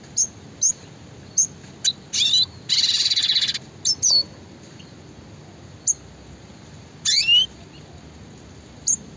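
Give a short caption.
Red siskin singing.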